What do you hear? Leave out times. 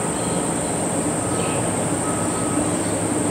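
Backyard ambience: insects, like crickets, droning steadily on one high note, with scattered short bird chirps and a low background hum.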